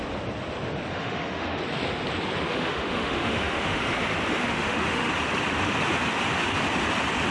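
Swollen snowmelt stream rushing fast under a bridge, with white water churning against the bank; the rushing grows louder and brighter about three seconds in.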